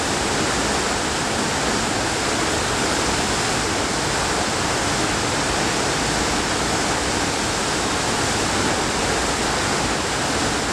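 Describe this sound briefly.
Steady, loud rushing of water from a FlowRider sheet-wave machine: a thin, fast sheet of water pumped up a padded incline. The rush keeps up evenly throughout.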